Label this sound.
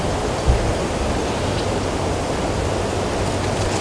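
ambient noise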